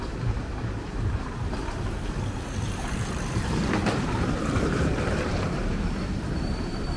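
Street ambience with a steady low rumble; a vehicle passes by, its noise swelling from about two and a half seconds in and fading after about six.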